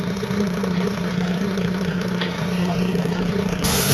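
Titan electric airless paint sprayer running with a steady hum. Near the end, the spray gun is triggered and lacquer sprays from the tip with a loud hiss.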